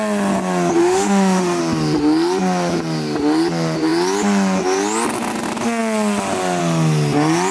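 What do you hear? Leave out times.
A car engine revved over and over.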